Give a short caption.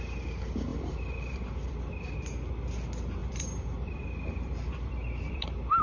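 French bulldog puppies playing, with scattered short yips and whimpers among scuffling.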